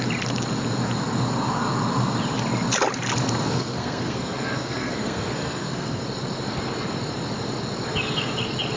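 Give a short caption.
Insects droning in a steady chorus of high, even tones over a constant outdoor hiss.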